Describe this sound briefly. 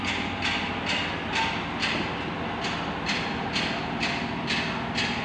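Portable line boring machine running.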